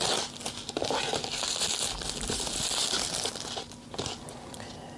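Clear plastic shrink-wrap being torn open by its pull strip and peeled off a paper instant-rice tub, crinkling and crackling for about four seconds before dying away.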